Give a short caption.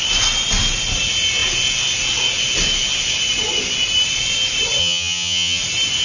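Small electric motor and propeller of an indoor remote-control toy airplane spinning up.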